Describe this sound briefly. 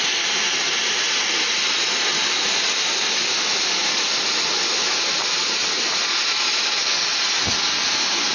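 Hand-held plasma cutter cutting through steel plate: a loud, steady hiss of the arc and air jet.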